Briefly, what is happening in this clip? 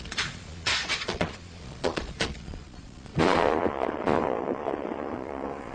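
Film gunfire.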